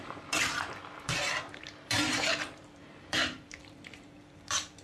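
A utensil stirring minced meat and tomato sauce in a frying pan: about six separate strokes against the pan, with short quiet gaps between.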